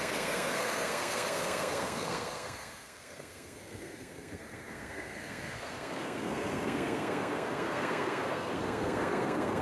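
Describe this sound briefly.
Ocean surf breaking and washing up the beach, swelling and fading in three long surges, with wind buffeting the microphone.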